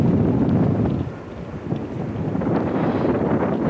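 Wind buffeting an outdoor microphone: a steady low noise that dips for a moment about one and a half seconds in, then builds again.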